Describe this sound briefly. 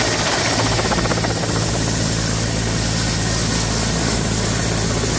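Indian Air Force helicopter running on the ground with its rotors turning: a loud, steady drone with a constant high turbine whine.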